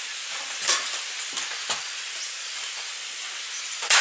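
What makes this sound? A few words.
gunshot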